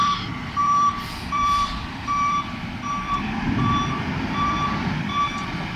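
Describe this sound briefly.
Front-loading garbage truck running and manoeuvring.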